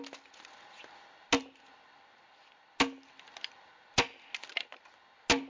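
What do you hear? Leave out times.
Axe blows chopping into the side of a dead ash log being hewn.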